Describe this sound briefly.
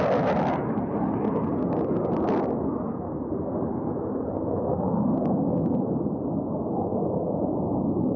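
Military fighter jet passing overhead.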